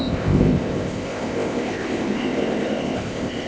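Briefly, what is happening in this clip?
SEPTA Regional Rail electric commuter train pulling into an underground station platform.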